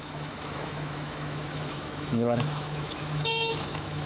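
A short, high horn toot about three and a half seconds in, over a steady low hum.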